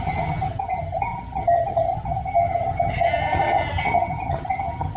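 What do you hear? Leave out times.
Sheep bleating.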